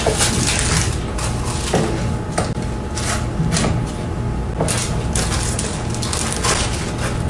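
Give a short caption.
Scissors snipping through wax paper with melted crayon wax sealed between the sheets: a run of short, irregular snips and paper rustles.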